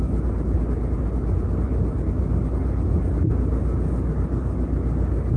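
Steady low drone of a ship's engine and machinery, heard inside a cabin, with a single short thump about three seconds in.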